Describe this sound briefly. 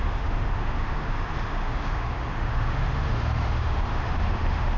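City road traffic: a steady low rumble of passing vehicles.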